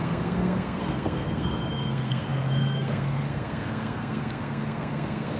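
A Sydney Light Rail tram running slowly and drawing to a stop beside a street-level platform: a steady low running sound mixed with street noise. A thin high whine is held for about two seconds, starting about a second in.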